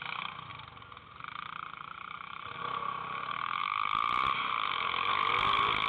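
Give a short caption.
Pit bike's small single-cylinder engine running under throttle while riding over gravel.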